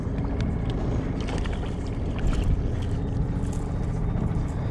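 A small boat's motor running steadily with a low hum.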